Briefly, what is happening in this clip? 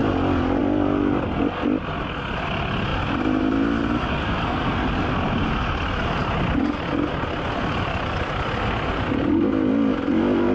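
Two-stroke 300 cc enduro motorcycle engine being ridden hard on a trail, its revs rising and falling again and again as the rider works the throttle.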